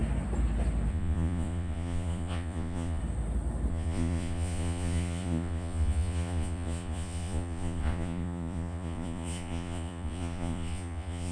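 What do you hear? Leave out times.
A consist of BNSF diesel-electric locomotives rolling slowly past, a deep steady rumble with wheels clicking over rail joints now and then.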